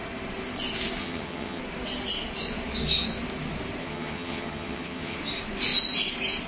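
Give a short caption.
Dry millet sprays and a plastic bag liner rustling and crackling as hands stuff millet into a small plastic capsule, in several short bursts.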